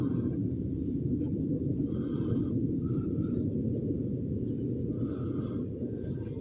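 A steady low rumble heard inside a vehicle's cabin, with a few short, faint higher sounds every second or two.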